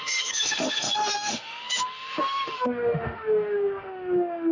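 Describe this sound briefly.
A handheld rotary tool with a conical grinding stone spins up to a steady high whine.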